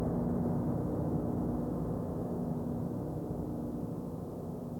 Sound effects > Other mechanisms, engines, machines
I built a Wien Bridge oscillator one day out of idleness and a craving for solder smoke. Then, I recorded it. Some of the transitional moments I found dramatic. I also felt reverb-dramatic, so I added a lot.